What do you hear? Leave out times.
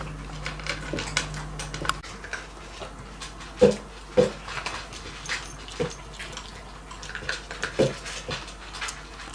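Cats eating from ceramic food bowls: a tabby crunching dry kibble, with many small clicks of food and teeth against the bowl.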